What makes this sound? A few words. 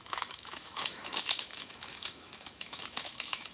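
nail foil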